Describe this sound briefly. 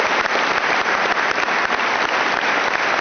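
Audience applauding: dense, steady clapping from many hands that starts sharply and holds at an even level without a break.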